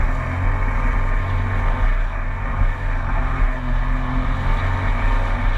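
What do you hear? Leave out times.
2019 Yamaha EX WaveRunner's three-cylinder engine and jet drive running at a steady cruise, a continuous low hum with only small rises and falls.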